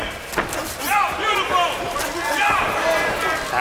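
Sharp thuds of kickboxing strikes landing during an exchange and clinch, two of them close together near the start, with voices carrying over them throughout.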